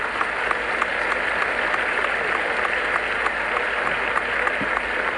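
Crowd applauding, a steady even clapping that starts suddenly and holds at one level.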